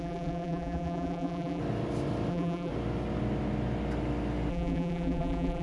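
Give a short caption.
MTR M-Train electric multiple unit at a platform.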